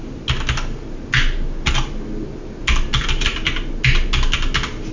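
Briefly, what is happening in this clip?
Typing on a computer keyboard: quick runs of keystrokes separated by short pauses.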